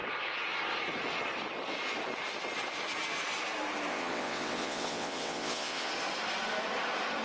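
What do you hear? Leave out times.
Airbus A321-200 jet airliner on final approach passing low overhead.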